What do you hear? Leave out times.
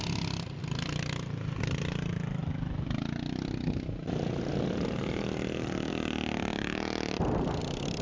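Small petrol engines of ride-on racing lawn mowers running hard around a dirt track. The engine note rises and falls as the mowers rev and pass.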